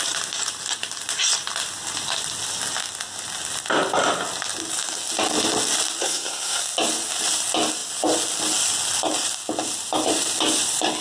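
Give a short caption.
Pounded chili paste and garlic sizzling as they fry in hot oil in a wok.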